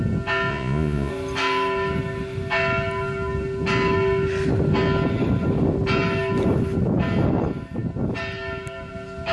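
The two middle bells of Strängnäs Cathedral, tuned to D and F, swinging and striking in turn at about a stroke a second, their tones overlapping in a continuous ringing hum with a brief lull around seven and a half seconds in. This is helgmålsringning, the Saturday-evening ringing that announces the coming holy day.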